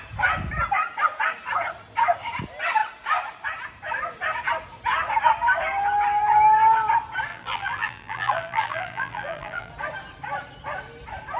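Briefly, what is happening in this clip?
Civet-hunting dogs barking and yelping rapidly and without a break.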